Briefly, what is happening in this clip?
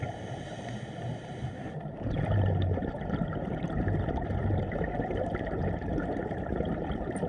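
Underwater noise of a scuba diver breathing through a regulator.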